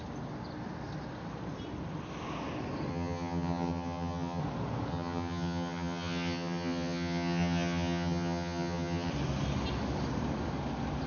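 Diesel engine of a TULUS bus approaching and pulling up at a roadside stop, getting louder as it nears, with a short hiss about five and a half seconds in, over passing road traffic.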